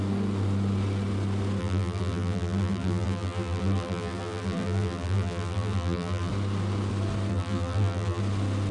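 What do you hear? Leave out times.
Pilatus Porter turboprop engine and propeller at climb power just after lifting off, a steady drone with a low hum, with air rushing over the outside-mounted microphone.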